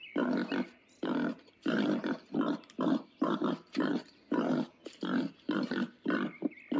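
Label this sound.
warthog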